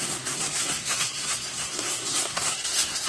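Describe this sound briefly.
Cast-iron ice shaving machine grating a block of ice into shaved ice.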